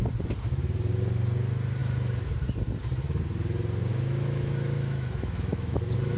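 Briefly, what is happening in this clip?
Off-road buggy's engine running and revving up and down repeatedly as it crawls over rocky ground, with scattered knocks and rattles from the rough terrain.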